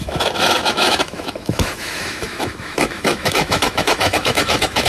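Rubbing and scraping on wood, running into fast, even strokes about five a second from about three seconds in.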